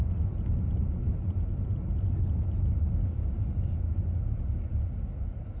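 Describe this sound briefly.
Car cabin noise from inside a moving car, with a steady low road and engine rumble.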